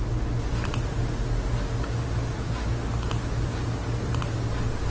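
A computer mouse clicking a few times, sharp single clicks spaced out about a second apart or more, over a steady low hum.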